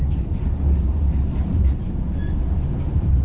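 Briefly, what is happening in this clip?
Tram running along its rails, heard from inside the car: a steady low rumble with light clicks.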